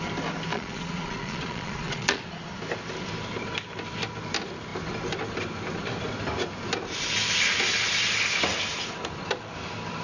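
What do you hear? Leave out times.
Metal fuel line being handled and bent by hand and with a hand tube bender on a metal workbench: scattered clicks, taps and scrapes of metal on metal.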